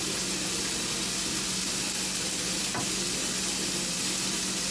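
Chopped onions sizzling steadily as they fry in a nonstick skillet, with a single light click about two and a half seconds in.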